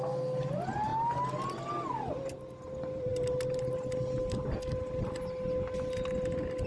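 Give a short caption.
A vehicle passes on the road.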